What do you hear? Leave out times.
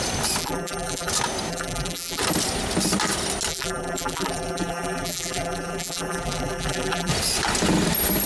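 Metal wire clinking, rattling and scraping as it is handled and laid out on a wooden worktable, in irregular clicks and taps.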